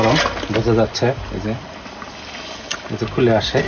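A man's voice speaking in short phrases, with a quieter pause in the middle broken by a single sharp click.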